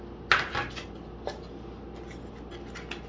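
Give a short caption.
Soft handling sounds of paper envelopes and a cardstock tag being picked up and set down on a cutting mat: a few light taps and rustles.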